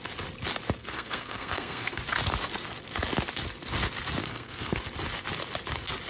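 Plastic bubble wrap crinkling and crackling as hands unwrap it, with many small sharp crackles.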